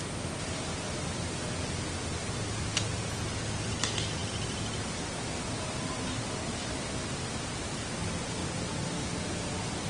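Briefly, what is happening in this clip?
Steady loud hiss, the amplified noise floor of a body camera left recording overnight at a forest camp, broken by a few sharp clicks.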